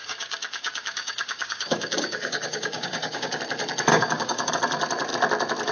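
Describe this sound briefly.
Homemade electromagnet model engine running fast on a 12-volt battery, its cam-worked micro switch and magnet clicking in a rapid, even chatter.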